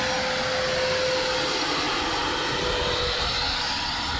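Radio-controlled scale helicopter flying low: a steady whine over the rushing noise of its rotor blades.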